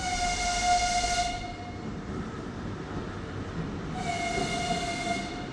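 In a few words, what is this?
train horn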